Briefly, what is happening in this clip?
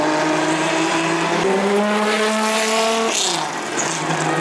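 BMW M1 Procar's M88/1 straight-six racing engine accelerating hard, its pitch climbing through the revs and dropping back at each upshift.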